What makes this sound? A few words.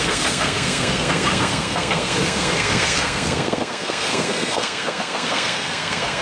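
train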